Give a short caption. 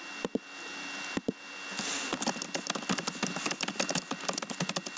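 Typing on a laptop keyboard: a few separate key clicks.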